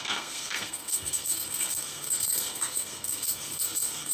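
Wooden rolling pin rolling out wheat dough on a plastic sheet over a counter, with a light clicking about twice a second as she pushes each stroke.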